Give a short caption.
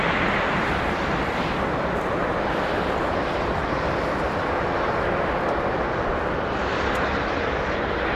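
Jet airliner engines: a steady rushing noise with no distinct tones or clicks.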